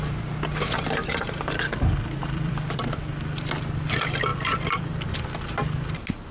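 Dry sticks and twigs knocking and clicking as they are laid by hand on a smouldering fire in a clay hearth: an irregular string of light clicks, with a sharp click near the end. A low steady hum underneath stops shortly before the end.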